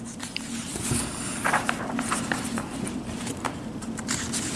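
Soft rustling of a coloring book's paper pages under a hand, with a few faint ticks, over a steady low hum.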